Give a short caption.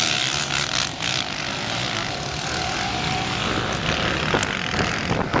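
Engines of a pack of racing ATVs revving hard through deep sand, the throttle rising and falling again and again as the quads climb the dunes.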